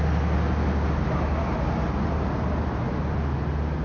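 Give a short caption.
DF11G diesel locomotive rolling slowly past at close range.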